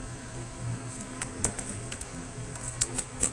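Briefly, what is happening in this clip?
Typing on a computer keyboard.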